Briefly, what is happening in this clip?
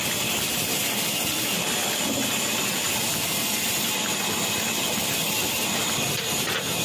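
Old Lahore-built stationary diesel engine of the Ruston type running steadily, its heavy flywheels turning and belt-driving a wood-cutting band saw. A steady hiss and two steady high tones sit over the engine's even beat.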